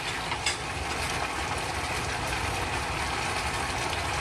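Boneless chicken thigh pieces sizzling steadily in a skillet over a low hum, with one sharp tap about two-thirds of a second in.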